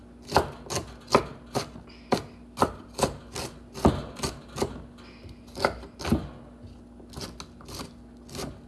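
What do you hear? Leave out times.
Kitchen knife chopping a green vegetable on a wooden cutting board.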